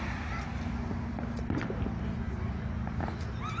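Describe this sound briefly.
Aerial firework shells bursting.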